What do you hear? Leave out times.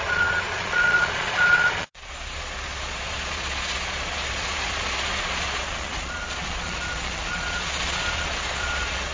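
Crawler bulldozer's diesel engine running steadily, with its reverse alarm beeping in several stretches.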